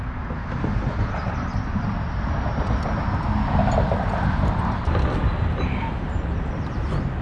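Wind buffeting the camera microphone: a steady low rumble.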